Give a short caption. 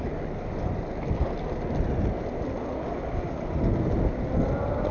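Wind rushing over the microphone of a moving skater's camera, with the rumble of inline skate wheels rolling on asphalt and the sound of street traffic.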